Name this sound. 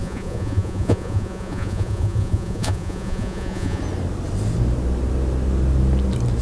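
motor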